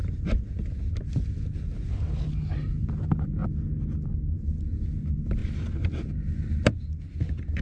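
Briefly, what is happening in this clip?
Scattered clicks and light knocks of hands and a screwdriver on plastic trim under a car's dashboard, over a steady low rumble.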